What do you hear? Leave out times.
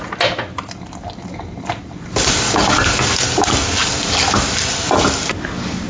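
A run of kitchen sounds. First come a few sharp knocks.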